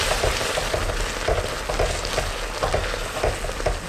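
Sauce sizzling and bubbling in a hot wok while a wooden spatula stirs it, a steady hiss with many small irregular clicks and scrapes.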